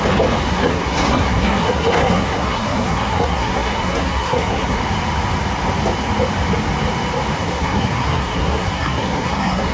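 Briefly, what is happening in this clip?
Hankyu 9000-series electric train with a Toshiba IGBT inverter running at a steady speed, heard inside the car: a loud, even rumble of wheels on rail with occasional clacks.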